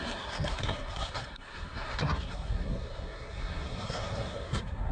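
Traxxas Maxx V2 RC monster truck's brushless motor whining as the truck runs and launches off a ramp, with a loud knock about two seconds in, then a thin whine that slowly falls in pitch. A second sharp click comes near the end, over a steady low rumble.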